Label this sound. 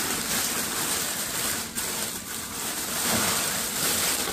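plastic bag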